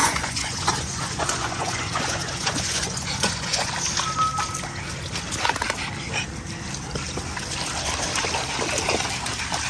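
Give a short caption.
Several dogs splashing and wading in a shallow muddy puddle, with water trickling and many small irregular splashes.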